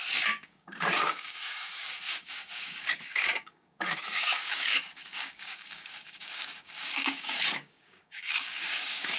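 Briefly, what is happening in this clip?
Steel plastering trowel scraping and smearing lime render onto a curved earth-plastered wall, in a run of rasping strokes that break off abruptly one after another.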